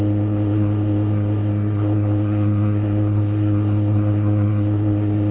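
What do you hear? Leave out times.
A Fairchild Metroliner's Garrett TPE331 turboprop and propeller running steadily in flight, heard from inside the aircraft.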